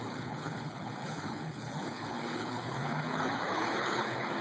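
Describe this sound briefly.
Monster truck engines revving up and down repeatedly as the trucks drive on the dirt.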